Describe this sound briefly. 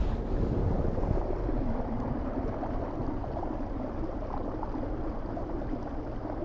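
Steady rush and churn of water from the prop wash and wake of a kayak under way, driven by a Newport Vessels 55 lb thrust electric trolling motor.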